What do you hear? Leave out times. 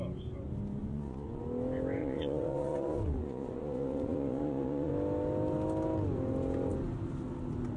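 The 2019 BMW X4 M40i's turbocharged 3.0-litre inline-six, heard from the driver's seat, pulling hard through the gears.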